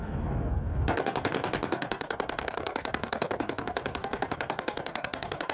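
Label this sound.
rotary cannon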